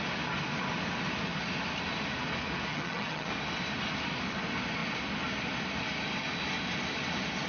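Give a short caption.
Freight train cars rolling past on the rails: a steady sound of steel wheels on track.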